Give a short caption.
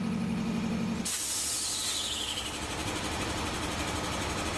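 Air compressor of an Amtrak GE P42DC diesel locomotive cycling over the steady running of the locomotive.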